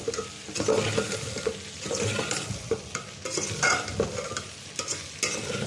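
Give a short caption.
Slotted metal spatula scraping and stirring chopped raw okra frying with spices in a metal pot, over a light sizzle of oil. The strokes come irregularly.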